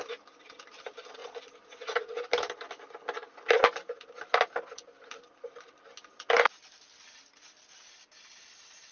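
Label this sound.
welding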